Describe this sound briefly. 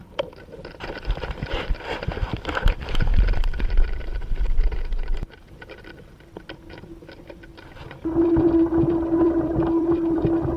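Rustling and knocking handling noise from a camera worn on a spacesuit.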